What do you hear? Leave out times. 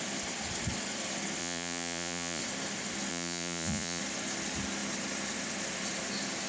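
Steady low mechanical hum in the room, with a few brief soft knocks.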